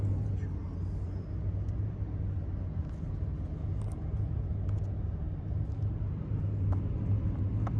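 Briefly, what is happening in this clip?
Inside the cab of a pickup truck cruising at highway speed: a steady engine drone and road rumble.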